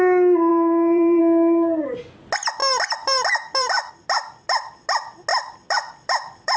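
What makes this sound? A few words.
rubber chicken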